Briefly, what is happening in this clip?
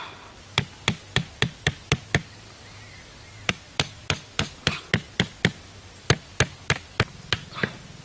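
Hammer striking the top of a thin wooden stake, driving it into dirt.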